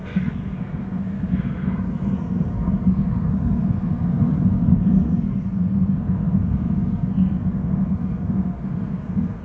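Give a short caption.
Steady low rumble.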